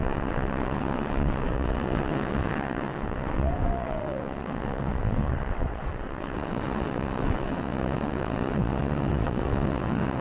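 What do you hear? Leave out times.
Rushing whitewater of a river rapid in high flood flow: a steady roar of churning, splashing water all around a packraft as it runs the rapid.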